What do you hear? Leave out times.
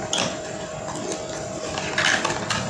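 Paperboard product box being opened and handled: its flaps and inner tray sliding, scraping and tapping, in scattered short noises.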